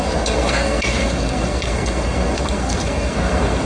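Utensils clicking lightly and irregularly against a bowl while eating, over a steady low room hum.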